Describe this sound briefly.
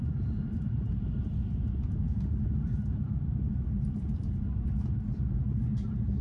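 Steady low rumble of a Shinkansen high-speed train running at speed, heard inside the passenger car, with faint scattered ticks over it.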